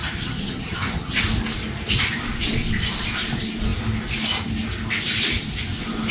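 Water spraying from a handheld shower head onto a golden retriever's wet coat in a tiled shower stall: a steady hiss with splashing that swells and fades, over a low steady hum.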